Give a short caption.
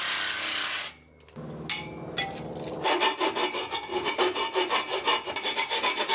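Metal scraping and rubbing as a clamp-on exhaust tip is worked onto a pickup's tailpipe, in several separate bursts.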